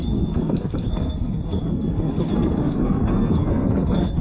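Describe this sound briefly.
A yoked pair of bullocks walking while pulling a wooden-poled farm implement. Their hooves fall in an irregular run of soft clip-clop steps, with clicks and knocks from the yoke and harness, over a steady low rumble.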